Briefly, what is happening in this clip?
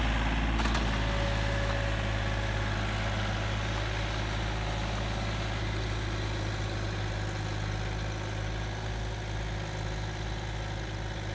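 John Deere 3036E tractor's three-cylinder diesel engine running steadily under load, pulling a three-bottom disc plough through the soil. It grows gradually fainter as the tractor moves away.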